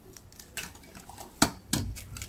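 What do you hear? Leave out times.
Eggs being cracked one after another into a ceramic bowl.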